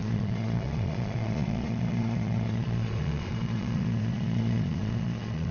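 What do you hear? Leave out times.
John Deere 6320 tractor's diesel engine running steadily under load, driving a Normand inverted snowblower that is throwing snow through deep drifts.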